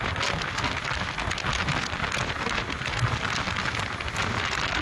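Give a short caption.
Steady rushing wind and road noise from a vehicle moving at speed, with constant crackling and occasional low thuds of wind buffeting the phone microphone.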